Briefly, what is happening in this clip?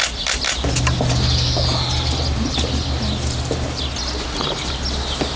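Camera shutters clicking in short runs.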